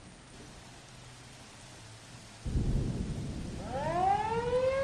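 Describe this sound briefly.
Heavy rain pouring, with low rumbles of thunder.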